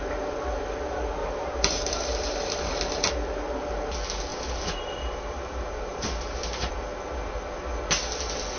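Stick (arc) welding on a steel motorcycle frame: the arc crackles in short runs of half a second to a second and a half, five times with pauses between, over a faint steady hum.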